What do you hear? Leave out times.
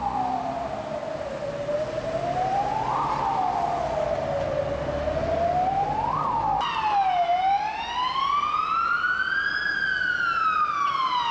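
Fire engine sirens on an alarm run.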